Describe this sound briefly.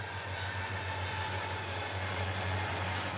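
Diesel freight locomotive sounding a series of short air-horn blasts over its engine drone.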